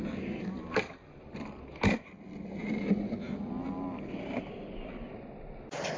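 Skateboard on concrete in a slowed-down recording: wheels rolling, a sharp tail pop about a second in and a landing slap about a second later, both sounding dull and lowered. Near the end, after a cut, skateboard wheels rolling on concrete at normal speed.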